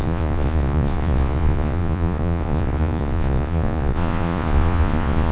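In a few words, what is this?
vehicle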